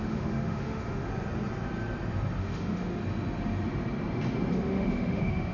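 Steady low rumbling noise with no clear events, a faint thin high tone coming in about two-thirds of the way through.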